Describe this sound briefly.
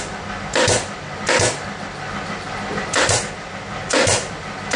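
Pneumatic brad nailer firing F20/F30 brad nails into plywood cabinet panels.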